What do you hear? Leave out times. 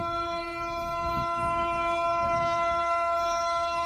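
Locomotive air horn of a Bangladesh Railway intercity train sounding in four long blasts with short breaks, the first two the longest, as the train approaches.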